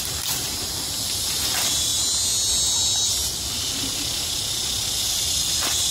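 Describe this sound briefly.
Insects chirring steadily in a high, finely pulsing band, with a few short knocks and rustles scattered through it.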